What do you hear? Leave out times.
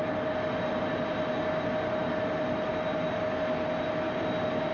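Axelson engine lathe turning a steel bar held in a four-jaw chuck at about 628 RPM under hand feed, cutting without chatter even though the work stands over a foot out from the spindle bearings.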